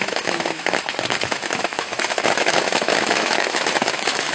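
Dense, irregular crackling and snapping of grass and leafy stems being torn up and chewed by grazing Asian elephants.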